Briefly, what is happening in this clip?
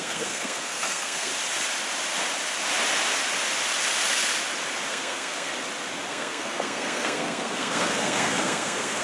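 Heavy surf from a typhoon swell breaking and washing in, mixed with wind buffeting the microphone.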